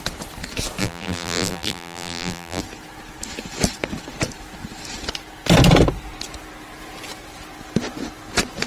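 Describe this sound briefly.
Handling noise from a phone camera on a selfie stick: scattered clicks, knocks and rubbing as it is gripped and adjusted.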